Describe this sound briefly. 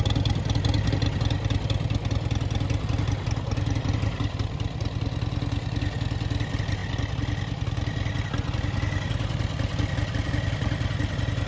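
Buell XB12S Lightning's air-cooled V-twin engine idling steadily.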